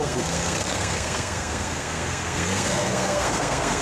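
An off-road 4x4's engine running steadily, its revs rising about two and a half seconds in.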